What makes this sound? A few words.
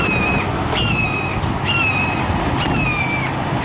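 car chime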